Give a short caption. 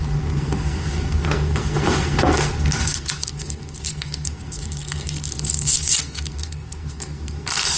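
Clear plastic wrapping crinkling and tearing as it is cut with scissors and stripped from a wristwatch and its strap, in scattered bursts with sharp clicks.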